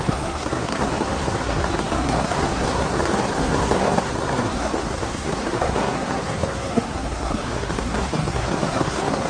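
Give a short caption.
Heavy rain pouring onto a cobbled street and the cars parked on it, a steady, dense hiss.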